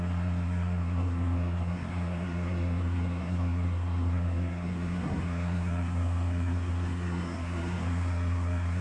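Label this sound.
boat engine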